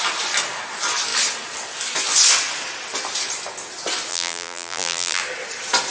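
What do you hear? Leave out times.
Footsteps crunching and scraping over small loose rocks on a cave floor, echoing off the rock walls, in an uneven run of steps.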